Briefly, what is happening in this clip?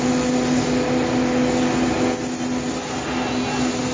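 Heian CNC router spindles running with a steady whine over a constant rushing noise while routing the curved seat tops of wooden stool blanks.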